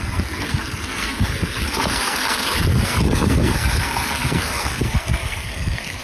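Water spraying and splashing out of a leaking joint in a pipe lying on gravel, a steady hiss that gets louder for a couple of seconds near the middle. Wind rumbles on the microphone underneath.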